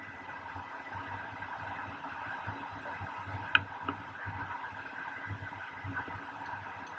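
Steady rush of wind over a pole-mounted action camera during paraglider flight, with a single sharp click a little under four seconds in.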